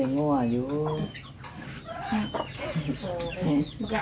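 Chickens clucking, with short high falling chirps, mixed with a man's voice.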